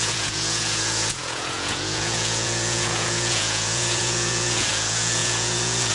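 Brushcutter engine running at high revs while cutting through dense undergrowth, its pitch sagging and recovering as the line bites into the growth, with a sharp dip about one and a half seconds in.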